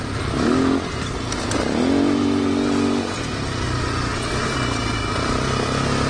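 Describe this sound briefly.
ATV engine running at a steady held throttle, its pitch dropping and climbing again as the throttle is eased off and reopened.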